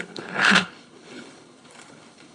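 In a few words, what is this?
plastic container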